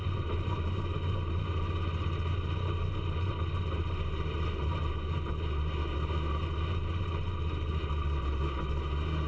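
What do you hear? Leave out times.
Dirt-track race car's engine heard from inside the cockpit, running low and steady.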